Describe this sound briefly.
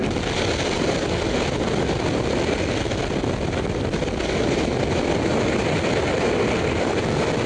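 Three Mercury Verado outboard motors running hard as a rigid inflatable boat pounds through storm chop: a steady engine drone mixed with rushing water.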